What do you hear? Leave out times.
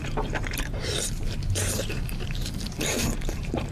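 Close-miked mouth sounds of a person chewing cooked octopus: irregular wet smacks and clicks of the chewing.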